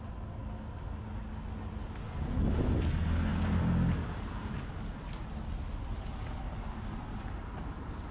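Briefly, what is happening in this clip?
An engine running steadily.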